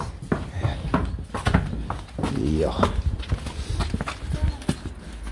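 A horse walking on a hard stable floor, its hooves knocking in an irregular clip-clop.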